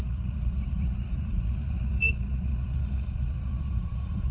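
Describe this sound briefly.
Motorcycle engine running while riding on a dirt road, under a steady, heavy low rumble.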